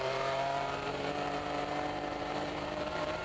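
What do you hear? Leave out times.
Onboard sound of a BMW Z3 Coupe race car's straight-six engine under hard acceleration.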